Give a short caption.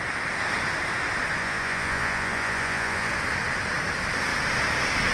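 Heavy sea surf breaking against rocky shore: a steady, unbroken rush of waves and spray.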